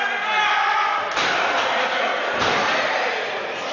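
Wrestlers' bodies hitting the canvas of a wrestling ring: two sudden thuds about a second and a half and two and a half seconds in, the second deeper, with voices shouting around them.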